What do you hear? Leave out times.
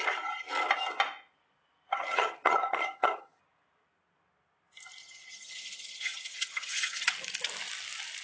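Two short bursts of a metal utensil scraping and clattering in the pan.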